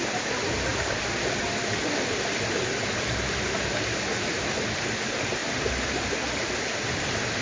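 Mountain valley stream flowing, a steady, even rushing of water.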